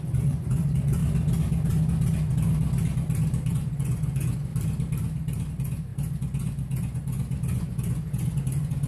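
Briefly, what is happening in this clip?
A 1997 Harley-Davidson Electra Glide Standard's Evolution V-twin idling steadily.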